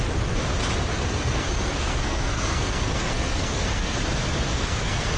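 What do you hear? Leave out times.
Steady, dense rushing of water from the Snake River's falls and rapids at Shoshone Falls, heaviest in the low end.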